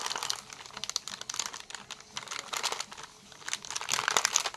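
A crinkly plastic packet being handled and crumpled in the hands: irregular crackling, loudest about four seconds in.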